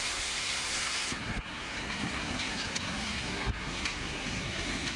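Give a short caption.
Scrapyard material handler working on a scrap railcar: a steady hissing machine noise with scattered metal clanks.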